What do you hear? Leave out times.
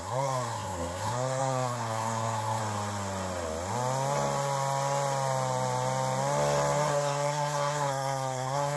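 Holzfforma G660 two-stroke chainsaw in a chainsaw mill ripping a red oak log lengthwise into slabs.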